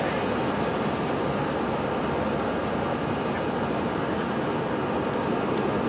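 Airliner cabin noise in the climb after takeoff, heard from a window seat beside the wing engine: a steady, even rush of jet engines and airflow.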